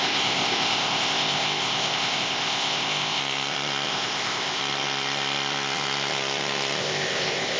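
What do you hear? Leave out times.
Pneumatic air hammer chattering steadily as its chisel chips old paint off the cast-iron column of a Bridgeport milling machine.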